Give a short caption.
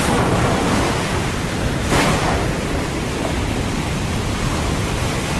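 Stormy wind-and-surf ambience.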